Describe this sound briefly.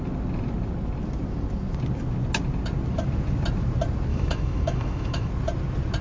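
Cabin sound of a 1975 Cadillac Sedan DeVille's 500-cubic-inch V8 and tyres: a steady low rumble with a hum that fades as the car slows off the highway.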